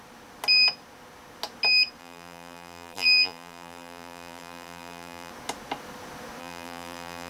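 Maticoopx 30-egg incubator's control panel beeping as its buttons are pressed to set the hatch countdown to 18 days: a beep that ends just after the start, then three short high beeps about a second apart, with sharp clicks between them and a pair of clicks near five and a half seconds in.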